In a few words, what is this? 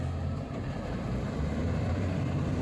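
garbage truck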